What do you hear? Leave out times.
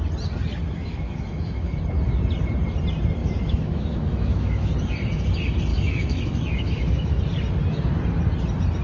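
A flock of small birds chirping and calling, many short calls scattered throughout, over a steady low background rumble.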